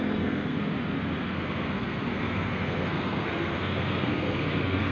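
Steady roadside traffic noise from a busy multi-lane road, with the engines of cars and trucks passing close by making a continuous rumble.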